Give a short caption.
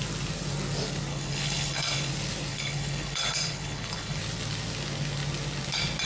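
Diced vegetables (peas, carrots, beans, green chillies) sizzling in a non-stick frying pan while a wooden spatula stirs them.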